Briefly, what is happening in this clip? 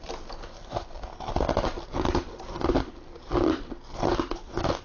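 A person biting and chewing chunks of powdery humidifier frost ice, picked up close by a clip-on microphone: a dense, irregular run of crisp crunches.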